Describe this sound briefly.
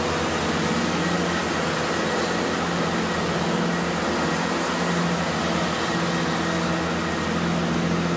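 A Great Western Railway Turbo diesel multiple unit at the platform, its underfloor diesel engines running with a steady drone.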